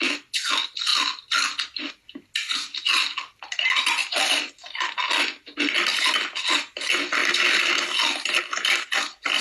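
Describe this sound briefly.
Hard ice cubes being crunched and chewed, mixed with a spoon scraping and clinking through ice cubes in a plastic box: long stretches of rapid crackling with a couple of brief pauses.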